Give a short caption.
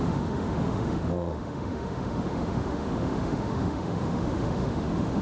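Shallow river water rushing and rippling around rocks, a steady noise close to the microphone.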